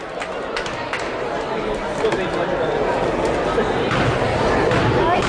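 Basketball crowd in a gymnasium: many voices chattering and calling out at once, growing steadily louder, with a few sharp knocks scattered through it.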